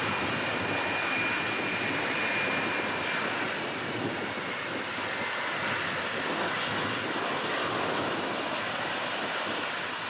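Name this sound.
jet engine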